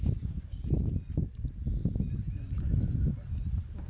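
Birds calling in short, high, level whistles, repeated many times, over a heavy, uneven low rumble.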